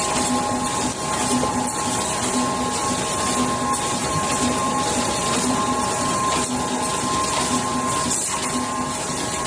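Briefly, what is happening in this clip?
Automatic multi-colour tube UV screen printing machine and its conveyor running.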